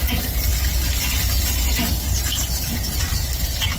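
Mackerel grilling in wire fish baskets over glowing charcoal in an open kettle grill: light, irregular crackling and ticking, with a steady low rumble underneath.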